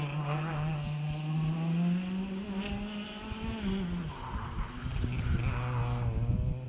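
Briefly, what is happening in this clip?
Several racing kart engines lapping the circuit, their pitch climbing as they accelerate and dropping as they back off for the corners, with engines overlapping as they pass.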